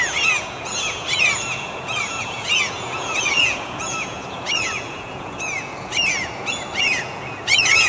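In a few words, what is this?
bird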